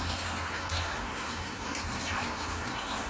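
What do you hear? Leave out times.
Steady outdoor background hiss and low rumble.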